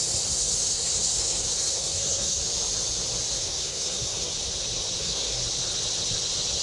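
A steady, high-pitched chorus of insects, with wind rumbling on the microphone and leaves rustling.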